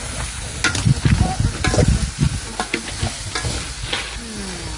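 Chopped kale frying in a metal sufuria, a steady sizzle under irregular scrapes and knocks as it is stirred.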